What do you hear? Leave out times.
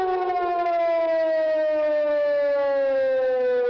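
Loud outdoor tornado warning siren sounding as a tornado warning.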